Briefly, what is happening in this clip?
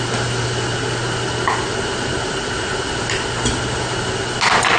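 Metal spoons clinking and clattering on a wooden board.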